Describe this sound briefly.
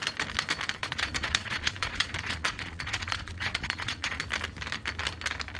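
Screwdriver turning the retaining screws of a wall outlet.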